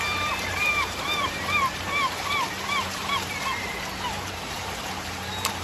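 Gulls calling over a feeding frenzy: one gull gives a quick run of about ten yelping calls that fades out about three and a half seconds in, over water noise and a steady low hum.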